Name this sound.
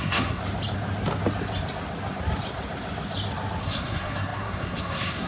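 rooster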